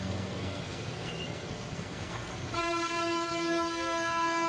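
Street traffic with an engine idling, then a vehicle horn starts about three seconds in and is held as one long steady blast.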